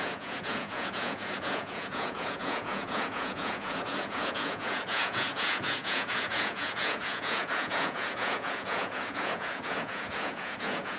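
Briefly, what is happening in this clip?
Hand block sanding cured body filler with 80-grit paper.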